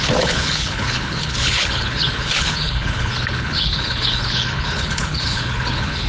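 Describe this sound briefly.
Hollow concrete blocks being handled and set down, with work-boot footsteps: a few sharp knocks.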